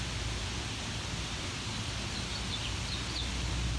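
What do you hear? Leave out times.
Steady outdoor background noise with a low rumble, over which small birds give a few faint, short chirps.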